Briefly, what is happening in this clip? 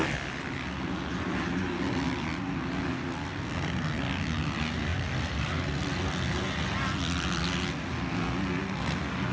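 Motocross bike engines racing around the track: a steady, loud engine drone that rises and falls as the riders rev and back off.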